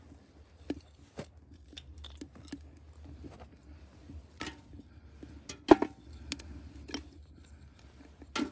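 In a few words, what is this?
wood fire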